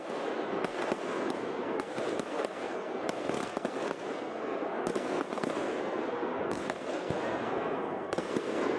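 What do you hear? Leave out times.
Fireworks going off without a break: a dense, continuous crackle with many sharp bangs scattered through it.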